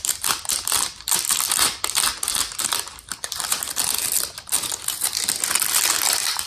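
Clear plastic nail transfer foil crinkling and crackling as the sheet is handled and pressed onto a press-on nail, a continuous run of small sharp crackles.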